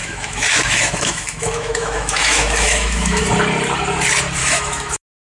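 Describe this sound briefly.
A knife chopping leaves on a wooden block: a few separate crisp, crunching chops.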